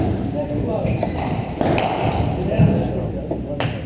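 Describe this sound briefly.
Squash ball being struck by rackets and hitting the court walls: repeated sharp hits and thuds, with indistinct voices in the background.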